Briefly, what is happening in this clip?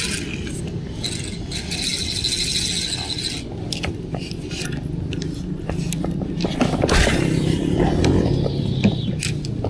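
Spinning reel cranked to retrieve the lure after a cast, a steady whirring of its gears and line, with scattered clicks and knocks from handling the rod and reel.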